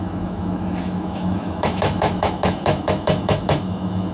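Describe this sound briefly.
Round cake pan of cheesecake filling knocked against the countertop in short runs of quick knocks, to level the filling.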